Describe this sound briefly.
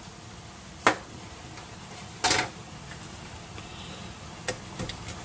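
Raw potato chunks dropped by hand into a plastic blender jar already holding onion pieces. About seven sharp knocks come at irregular intervals.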